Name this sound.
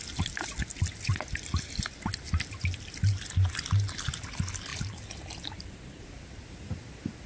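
water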